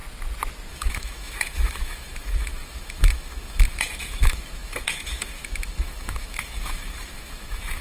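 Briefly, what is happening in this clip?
Irregular knocks and clunks from gear being handled in and around a pickup truck.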